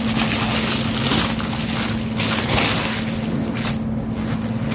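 Packaging in a subscription box rustling and crinkling as items are handled and lifted out, in uneven surges that die down near the end.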